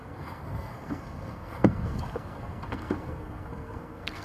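Water lapping against a bass boat's hull with wind on the microphone, a sharp knock a little over one and a half seconds in, then splashing near the end as a hooked smallmouth bass thrashes at the surface by the landing net.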